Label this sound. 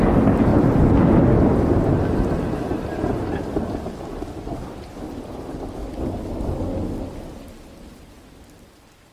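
thunder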